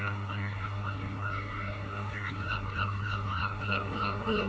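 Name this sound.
bird flock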